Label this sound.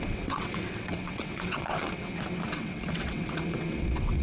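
horse hooves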